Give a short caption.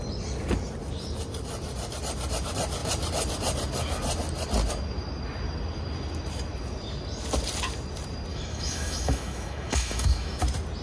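Sticks of firewood handled on the ground, rubbing and scraping against each other, with a few sharp wooden knocks.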